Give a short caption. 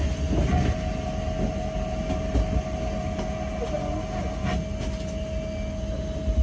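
Aircraft cabin noise: a steady low rumble with a constant hum.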